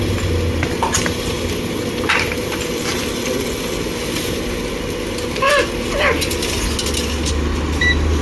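Chicken sizzling on a small barbecue grill over a steady hum, with a few light clicks. A short, high, falling voice is heard about five and a half seconds in.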